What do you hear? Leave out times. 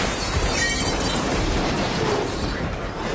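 Police car sirens wailing, several overlapping, their pitch rising and falling quickly over dense car-chase noise from engines and tyres.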